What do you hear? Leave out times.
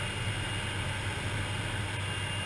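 Pilatus PC-6 Turbo Porter's turboprop engine and propeller droning steadily, heard from inside the cockpit on approach and landing.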